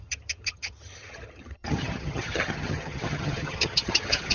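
A run of quick, light clicks, then about two seconds in a sudden switch to wind rushing over the microphone with the wash of sea surf beneath it.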